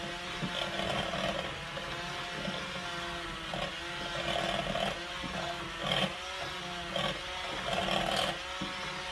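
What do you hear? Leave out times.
Pampered Chef Flex+ cordless hand mixer running with its beaters in a bowl of cooked chicken breast, shredding the meat. The motor's steady whine sags and bends in pitch at times as it takes the load, with a few short bursts of clatter from the beaters and chunks.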